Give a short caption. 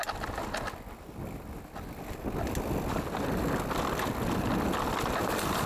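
Electric mountain bike riding over a rough, rocky dirt trail: rushing tyre-and-wind noise with frequent knocks and rattles from the bike.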